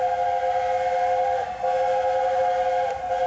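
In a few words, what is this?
steam whistle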